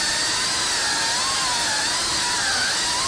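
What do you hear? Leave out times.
Cinewhoop FPV drone's motors and ducted propellers whining loudly as it flies, the pitch wavering up and down with the throttle.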